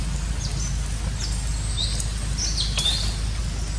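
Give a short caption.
Outdoor ambience: a steady low rumble.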